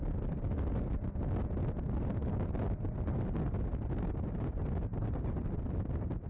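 Mazda MX-5 on a race track under hard acceleration, its engine noise buried in heavy wind buffeting on the microphone. Near the end the noise drops sharply and the highs fall away.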